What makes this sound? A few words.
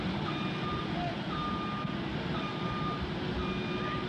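boom lift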